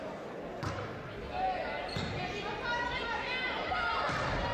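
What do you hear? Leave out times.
Indoor volleyball rally in an echoing gymnasium: several sharp smacks of the ball being hit, among players' and spectators' voices calling out throughout.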